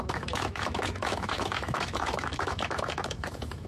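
A small group of people applauding: a dense patter of hand claps that swells soon after the start and thins out near the end.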